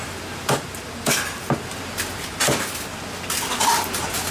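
Cleaver chopping a roast duck on a thick wooden chopping block: about seven sharp chops, unevenly spaced.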